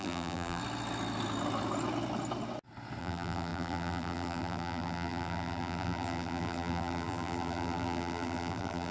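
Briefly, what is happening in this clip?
Heavy diesel engine of earthmoving machinery running steadily.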